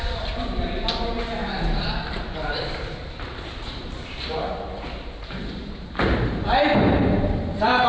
walking in the Abandoned military sites
Liouciou Township, 肚仔坪路2號